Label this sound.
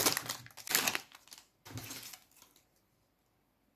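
wrapper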